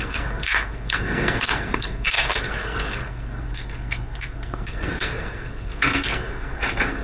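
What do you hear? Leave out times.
Plastic shrink wrap on a lithium-ion battery pack being cut and pulled apart with a small blade.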